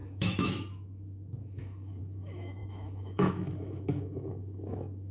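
Flour poured into the stainless steel bowl of a Monsieur Cuisine food processor: a short handling noise near the start, then a sudden soft rush about three seconds in as the flour drops in and slides down the steel, fading over a second, over a faint low steady hum.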